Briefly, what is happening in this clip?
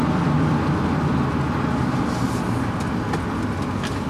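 Duramax diesel pickup heard from inside the cab while driving: a steady engine hum with road noise.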